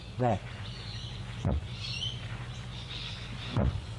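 Three short, sharp knocks about two seconds apart: a golf club striking the practice hitting mat during repeated demonstration swings. Birds chirp faintly in between.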